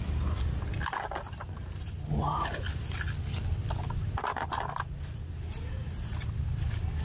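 Small plastic toy pieces clicking and knocking together as they are picked up and handled, in two short clusters about a second in and around four and a half seconds in, over a steady low rumble.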